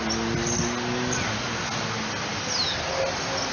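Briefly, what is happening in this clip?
Small birds chirping in short, high calls, several of them falling in pitch, over faint street noise.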